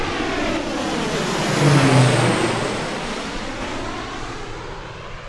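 Agricultural seeding airplane flying low overhead. Its engine and propeller grow loud to a peak about two seconds in, then the pitch drops and the sound fades as the plane passes over and away.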